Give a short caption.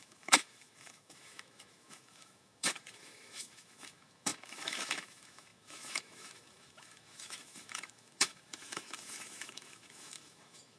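A jimador's coa blade chopping the leaf stubs off an agave piña.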